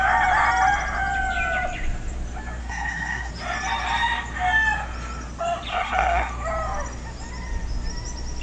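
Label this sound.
rooster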